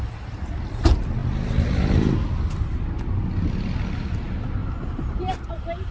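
A patrol SUV's engine running with a steady low rumble, a sharp click about half a second in, and a brief rising hum a second later.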